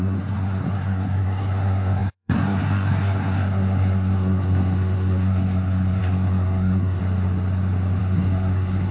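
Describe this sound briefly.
Komatsu D53P crawler bulldozer's diesel engine running with a steady low drone.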